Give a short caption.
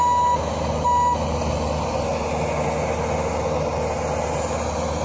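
Bobcat skid steer's engine running steadily.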